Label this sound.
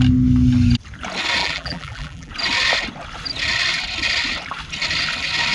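rowboat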